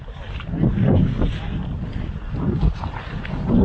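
Footsteps crunching through dry grass and brush, uneven steps with rustling of twigs and clothing as a hunter walks in.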